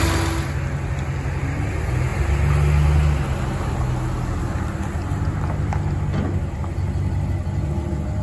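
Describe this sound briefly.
The 5.7 L Hemi V8 of a 2014 Ram 1500 with 195,000 miles, running steadily at idle.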